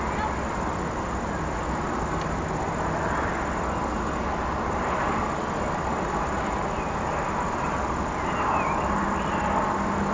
Crickets in the city on summer evening. Cars in the background.
Zoom H2n, 2CH, handheld.
Praha, Česká republika, July 2019